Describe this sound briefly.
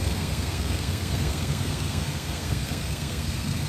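Steady low rumble and hiss of a vehicle driving on a wet road, heard from on board.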